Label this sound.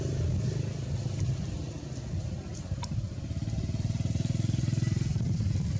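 engine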